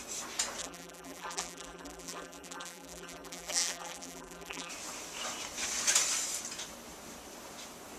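A spatula scraping and clinking lightly against metal as freshly baked cookies are lifted onto a wire cooling rack, with a few scattered faint clicks.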